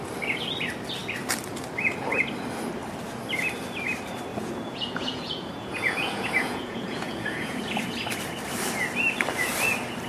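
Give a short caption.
Small songbirds chirping and calling, short chirps and a few brief trills scattered throughout, over a faint steady outdoor hiss with occasional soft clicks.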